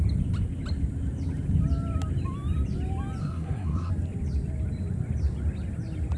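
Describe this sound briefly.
Low rumble on the microphone throughout.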